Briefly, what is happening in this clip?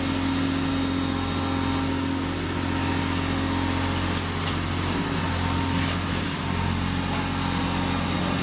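Caterpillar 336E hydraulic excavator running steadily under load while working a sorting grab.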